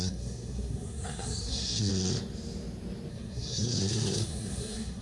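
Bluetick Coonhound puppy snoring in its sleep: three snores about two seconds apart. The first two have a steady low buzz and the third is breathier.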